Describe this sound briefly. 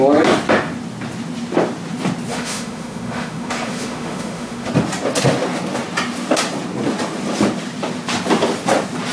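Cardboard shipping box and foam packing blocks being handled.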